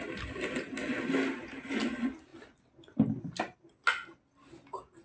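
Close-up wet chewing and lip smacking on a mouthful of food, with a few sharp clicks of the mouth about three seconds in.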